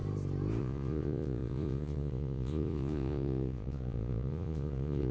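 Yamaha XJ6's inline-four engine, fitted with a can-type aftermarket exhaust, revved up and down in several short throttle pulls during wheelie attempts, then held at a steady pitch and rising again near the end.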